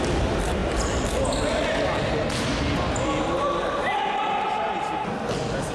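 Futsal ball being kicked and bouncing on a sports hall floor, sharp knocks among players' shouts, all echoing in the hall.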